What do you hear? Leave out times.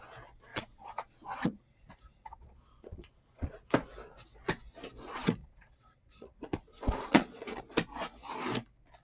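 Shrink-wrapped cardboard hobby boxes of trading cards being handled and stacked on a table.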